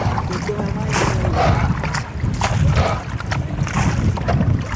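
Strong wind buffeting the microphone with a constant low rumble, over choppy lake water slapping irregularly against a small canoe.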